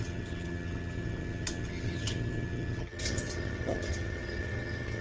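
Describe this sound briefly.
Garlic cloves being peeled by hand and with a small knife: scattered light clicks and crackles of the papery skins.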